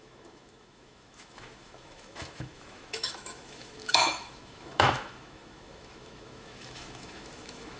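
Kitchenware being handled on a cutting board: a few light knocks, then two sharp clinks about four and five seconds in, the second the loudest, as a ceramic mixing bowl is set down on the board.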